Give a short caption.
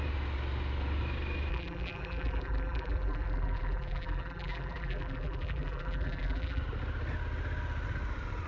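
Harley-Davidson Pan America's 1250 V-twin engine running steadily while the motorcycle is ridden off-road, its pitch rising and falling a little with the throttle over a heavy low rumble.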